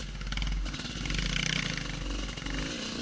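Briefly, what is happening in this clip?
Husqvarna WR250 two-stroke enduro motorcycle being ridden along a rough dirt trail, the engine revving up and down with the throttle.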